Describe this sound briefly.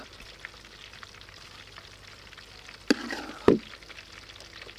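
Steady hiss of food frying in oil, with sharp clinks of a utensil against a glass bowl as batter is spooned in.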